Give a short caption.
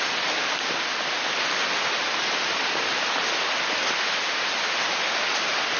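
Steady rain hissing down.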